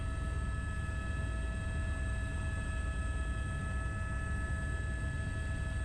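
A helicopter's turbine and rotor heard from inside the cabin in flight: a steady high whine made of several constant tones over a heavy low rumble, unchanging throughout.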